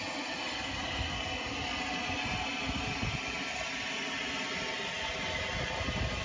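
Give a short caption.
Bulleid Battle of Britain class steam locomotive 34081 moving slowly up to its carriages to couple on, a steady hiss of steam and a rumble of the engine that grow gradually louder as it closes in.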